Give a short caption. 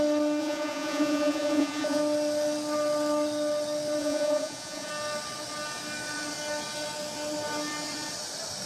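A CNC router spindle is running and routing grooves into a wooden door panel.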